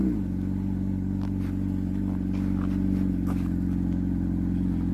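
Steady motor hum with a rich stack of low tones, its pitch dropping slightly just after the start and then holding level, with a few faint clicks over it.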